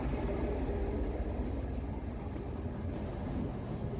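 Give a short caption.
GM G22 diesel-electric locomotive pulling two Materfer coaches into a station.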